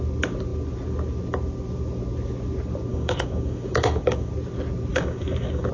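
A small terrier chewing a hard red rubber ball toy, its teeth clicking and tapping on the toy in scattered clicks, with a loudest cluster of taps about three and a half seconds in.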